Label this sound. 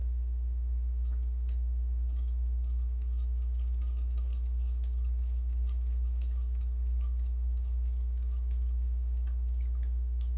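spoon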